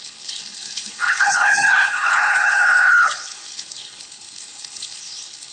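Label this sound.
rooster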